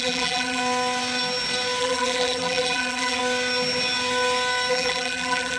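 CNC router spindle whining steadily while its small carving bit cuts into a wooden door panel, with the hiss of the cut wood underneath.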